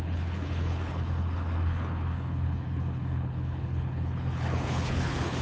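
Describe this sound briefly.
A steady low engine hum runs throughout.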